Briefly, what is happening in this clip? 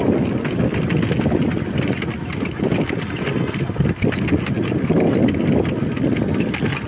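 Traffic and road noise heard from a moving cycle rickshaw.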